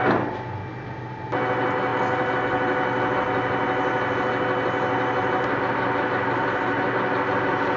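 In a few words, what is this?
metal lathe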